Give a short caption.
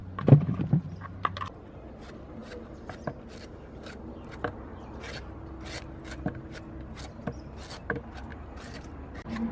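Knife peeling a white root vegetable.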